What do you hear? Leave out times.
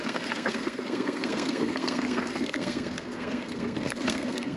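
Mountain bike riding fast down a dirt singletrack.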